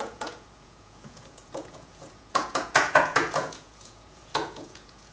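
Small plastic Littlest Pet Shop toy figures clicking and knocking against a hard surface as they are picked up and set down by hand. A few taps at first, a quick run of clicks around the middle, and another tap near the end.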